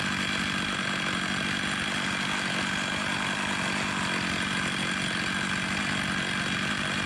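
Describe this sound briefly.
Stihl MS461 two-stroke chainsaw held at steady full throttle in a Granberg Alaskan chainsaw mill, ripping a slab along an ash log.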